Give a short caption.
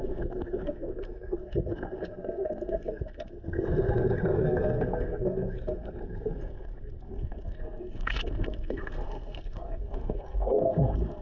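Water heard underwater through the camera: a continuous muffled rumbling and gurgling.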